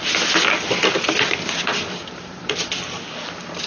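A small paper envelope being folded in half and pressed flat by hand, giving soft rustling and crinkling with small ticks. It dies down after about two seconds.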